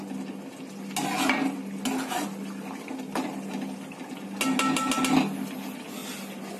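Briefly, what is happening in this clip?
Metal ladle stirring and scraping thick chicken korma gravy in a metal kadhai.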